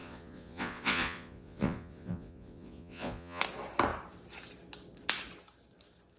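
Peachybbies slime being squeezed and stretched by hand, giving a string of sticky clicks and pops, the loudest a little past five seconds in.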